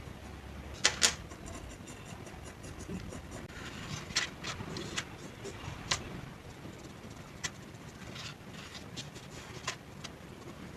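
Mechanical pencil drawing on paper: faint scratching of strokes with scattered light clicks and taps, the loudest two about half a second in.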